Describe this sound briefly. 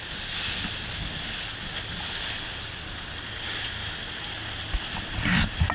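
Outboard-powered fishing boat running at speed: a steady low engine drone under wind buffeting the microphone and the rush of the wake.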